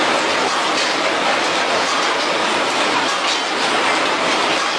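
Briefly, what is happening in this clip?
Powder packaging machine running: a steady, dense mechanical clatter and hiss with fine, rapid clicking.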